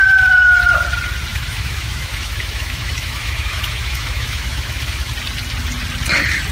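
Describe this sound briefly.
Steady rain falling.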